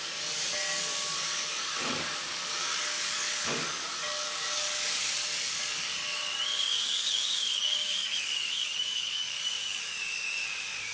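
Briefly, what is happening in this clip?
Steady hiss of steam escaping from a wood-burning 1870s 2-6-0 steam locomotive, with a faint high whistling tone that drifts up.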